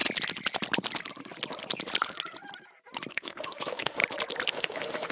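Air bubbling out of bubbler tubing underwater, picked up by a submerged piezo contact microphone: a dense, crackling stream of bubble pops that stops briefly about two and a half seconds in, then starts again.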